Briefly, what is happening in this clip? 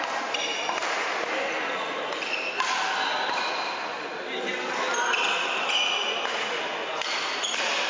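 Badminton being played in a large hall that echoes: repeated sharp racket hits on the shuttlecock, sneakers squeaking on the wooden court floor, and voices in the background.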